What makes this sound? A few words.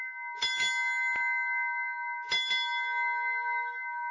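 bell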